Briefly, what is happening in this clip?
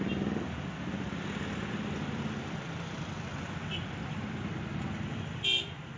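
Street traffic.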